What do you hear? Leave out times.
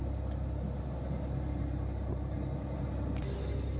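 A fishing boat's engine running steadily with a low, even hum. A few light clinks of a ladle against steel pots and plates sound over it.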